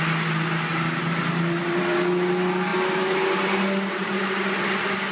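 Ford Mustang's engine and exhaust heard from inside the cabin while driving through a tunnel, the engine note climbing under acceleration for a couple of seconds and then settling, over loud road noise echoing off the tunnel walls.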